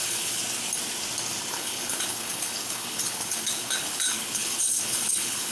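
Cluster beans frying in oil in a non-stick pan: a steady sizzle with scattered sharp crackles and pops, which come more often from about one and a half seconds in.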